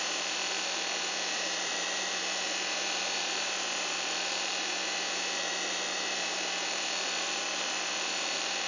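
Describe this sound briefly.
Cincinnati Heald 273A internal grinder's grinding spindle running at speed: a steady, loud whine and hiss from the machine.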